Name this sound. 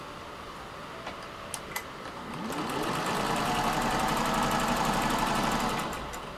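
sewing machine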